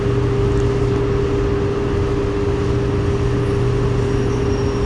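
Steady hum inside a C751B metro train car standing at a platform, with one steady mid-pitched tone that cuts off near the end.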